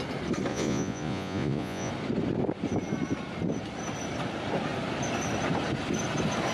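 Railway passenger carriages rolling past, their wheels knocking irregularly over the rail joints. A thin, high wheel squeal comes and goes, mostly in the second half.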